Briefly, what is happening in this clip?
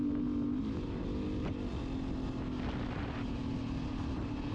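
Motor vehicle engine running steadily at cruising speed, its pitch shifting slightly now and then, over constant wind and road noise.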